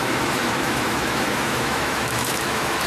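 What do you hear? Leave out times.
A pot of meat broth simmering on a gas stove, with a steady bubbling.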